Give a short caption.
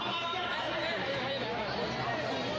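A man's voice carried through a microphone and loudspeakers, over the chatter of a crowd.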